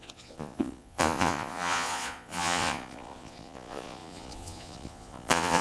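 Scraping and rubbing sounds of ceramic ramekins of pot pie being handled, slid and set down while they go into the oven, in several short noisy scrapes about half a second in and again near the end.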